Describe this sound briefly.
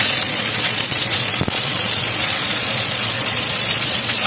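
Marinated fish fillets shallow-frying in hot oil in a nonstick pan: a steady sizzle, with a few sharp crackles of spitting oil.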